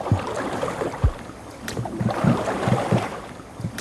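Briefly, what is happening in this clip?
Canoe being paddled.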